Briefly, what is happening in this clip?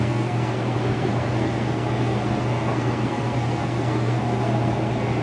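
Steady drone of a commercial kitchen's ventilation: an even fan hiss with a low hum underneath, unchanging throughout.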